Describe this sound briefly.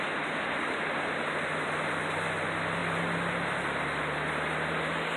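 Floodwater rushing through a swollen creek channel: a steady, loud rush of water.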